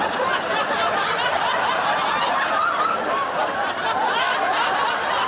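Studio audience laughing: a continuous wash of many people's laughter and chuckles.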